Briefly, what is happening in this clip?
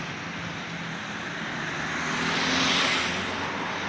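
Road traffic on a multi-lane city street: cars and vans passing one after another, each swelling and fading away, about four passes in all.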